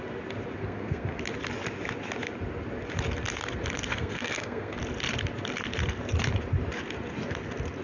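Clear plastic jewellery packets and wrapping crinkling as fingers handle them: an irregular run of small crackles and rustles.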